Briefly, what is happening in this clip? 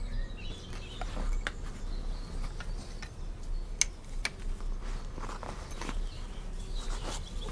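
Small songbirds chirping, with a short trill late on, over scattered clicks and rustles of footsteps and hands moving through grass.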